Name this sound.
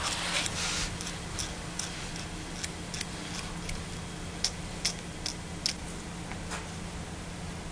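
sanding stick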